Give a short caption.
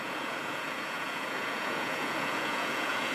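Propane hand torch burning with a steady hiss, growing gradually louder, as its flame heats a brass tube and copper plate to flow a solder ring into the joint.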